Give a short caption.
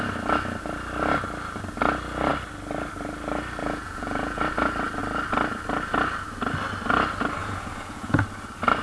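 Yamaha TT600R enduro motorcycle's single-cylinder four-stroke engine running while riding off-road.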